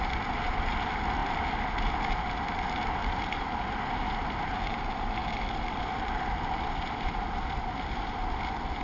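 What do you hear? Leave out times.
Bicycle tyres rolling over a crushed-gravel trail, a steady rumble mixed with wind noise on the camera.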